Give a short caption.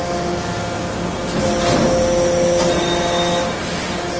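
Salt block press running with a steady machine hum whose tones drop out and return as it works.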